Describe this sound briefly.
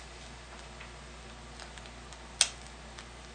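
Small faint clicks and scratches of a craft knife and fingers picking a cut-out piece of duct tape free.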